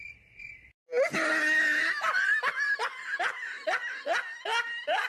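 Cricket chirps in steady, evenly spaced pulses for about a second, then cut off. Loud laughter follows, a string of about ten 'ha's, each falling in pitch, two or three a second.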